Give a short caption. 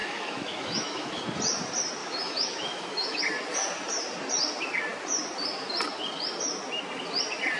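Small birds chirping over and over, short high notes often in quick runs of two or three, over a steady outdoor hiss.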